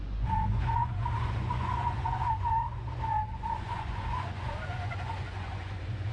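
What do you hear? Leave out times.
Stock Jeep Wrangler's engine running under load as it crawls up bare sandstone.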